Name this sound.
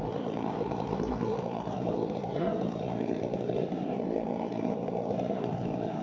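chainsaw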